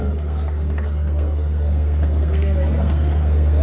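A steady low hum from a live stage sound system, with faint voices of people talking in the crowd and on stage.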